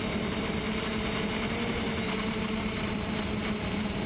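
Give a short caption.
Multirotor drone's electric motors and propellers in flight, heard close from its onboard camera: a steady buzzing whine over a rushing noise of air.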